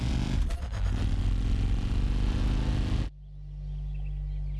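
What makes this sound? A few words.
rumble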